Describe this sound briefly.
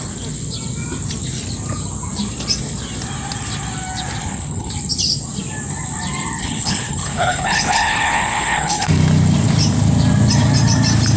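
Rooster crowing in the background over a steady high-pitched hiss.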